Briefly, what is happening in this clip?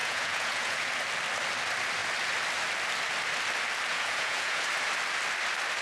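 Large conference audience on its feet giving a long, steady round of applause at the close of a speech.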